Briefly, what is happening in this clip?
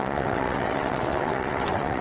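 Small birds calling outdoors.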